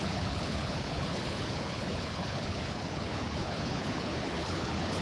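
Rough storm surf breaking and washing over a rocky volcanic shore: a steady rushing of churning, foaming water.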